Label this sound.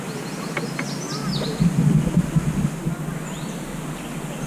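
outdoor ambience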